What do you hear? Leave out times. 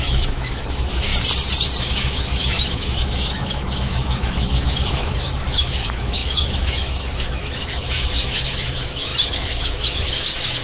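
A group of caged zebra finches calling: many short, overlapping chirps throughout.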